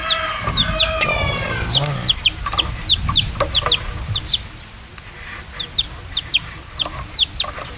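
Chickens calling: a steady run of short, high, falling peeps, several a second, with a longer, lower call in the first two seconds.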